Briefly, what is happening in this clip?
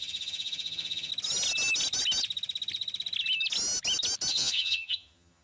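Ashy tailorbird (prenjak kepala merah) lure-call recording.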